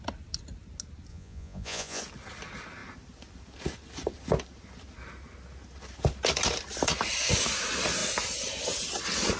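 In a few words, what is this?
parrot chick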